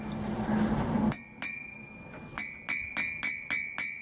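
Hammer striking a steel bar held in tongs on a blacksmith's anvil, shaping a bent letter for a branding iron: about nine blows starting just over a second in, quickening to about four a second near the end, each leaving a short metallic ring. Before the first blow there is a low steady hum that cuts off suddenly.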